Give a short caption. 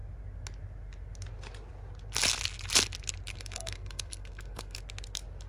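A thin plastic bag crinkling in a hand as a foam squishy toy is squeezed through it: scattered soft crackles.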